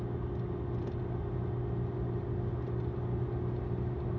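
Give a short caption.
Iveco Tector 6 six-cylinder diesel engine of an Iveco Midirider bus running at a steady speed, an even hum that holds one pitch without revving up or down.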